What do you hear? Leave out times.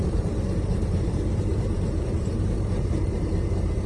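Rail speeder (track motor car) running steadily along narrow-gauge track: continuous engine and rolling noise.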